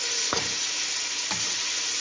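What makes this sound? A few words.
frying food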